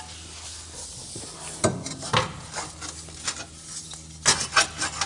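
New rear upper suspension arm being slotted into the chassis brackets of a Land Rover Discovery: scattered light metallic clinks and knocks with some rubbing, and a quick cluster of sharper clicks near the end, over a faint steady hum.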